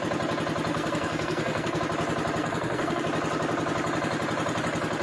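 Outrigger fishing boat's engine running steadily under way, with a rapid, even chugging pulse.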